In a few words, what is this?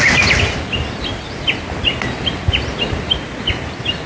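songbird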